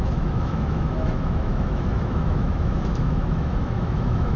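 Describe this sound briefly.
Steady low hum and rumble inside the cab of a stationary Hanshin 5500 series electric train.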